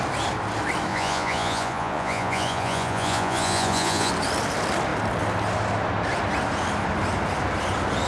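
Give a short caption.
Brushless electric RC monster truck driving on a track, its motor giving short high whines that rise in pitch as it accelerates. A few sharp knocks.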